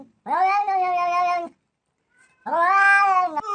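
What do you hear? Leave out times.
A cat meowing.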